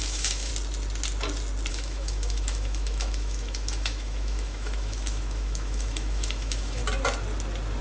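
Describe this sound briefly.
Fried egg balls sizzling and crackling in hot oil in a wok with red chilies and curry leaves, a steady hiss dotted with small pops.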